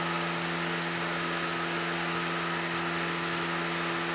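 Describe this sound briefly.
Steady electrical hum made of several even pitched tones over a constant hiss: background room noise, with no other events.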